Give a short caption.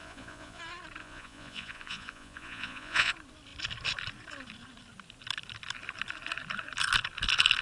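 Underwater audio from a camera towed in the river: a faint whine that wavers up and down in pitch, under bursts of hiss and crackle from water rushing past.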